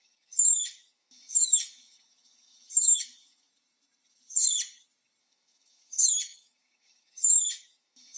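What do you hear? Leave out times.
Flying squirrel calling.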